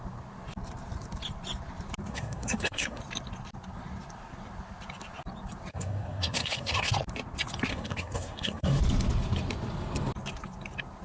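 Crisp-fried chicken tabaka being pulled apart by hand: crackling of the crispy skin and tearing of the meat, loudest about six and a half seconds in, with a second, duller tearing about eight and a half seconds in, between quiet handling clicks.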